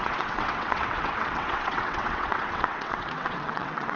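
A roomful of people applauding steadily: many hands clapping at once in a large hall.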